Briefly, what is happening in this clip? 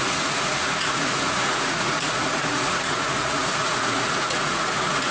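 Chunks of beef sautéing in a large aluminium wok: a steady sizzle over a constant low mechanical hum. A few light clinks and scrapes of a metal spatula against the pan come through.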